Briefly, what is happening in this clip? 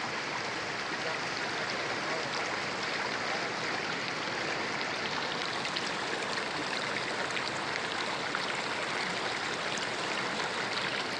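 Shallow mountain stream rushing over rocks and through a gold sluice box's riffles.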